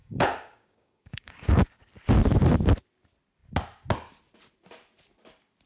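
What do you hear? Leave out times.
Hands slapping and chopping on a head during an Indian barber's head massage.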